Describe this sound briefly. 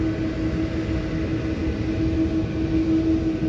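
Jet airliner engines whining at taxi power as the aircraft rolls past: a steady low hum under a steady whine.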